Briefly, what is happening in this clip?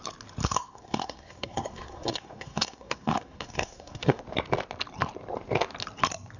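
Chewing popping-candy chocolate right at a clip-on microphone: steady wet chewing with many quick crunches and crackling clicks, packed close together.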